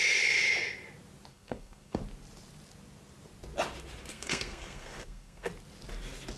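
A gloved hand rubbing across the front of a cardboard keyboard box: a rubbing swish with a steady squeak in it, lasting a little over a second. A few light taps and knocks follow as the box is handled and shifted.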